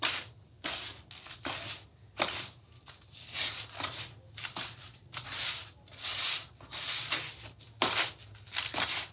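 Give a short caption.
Hands scooping, squeezing and crumbling a damp, gritty sand mix in a plastic tub.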